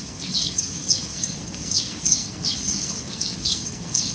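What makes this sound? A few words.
bird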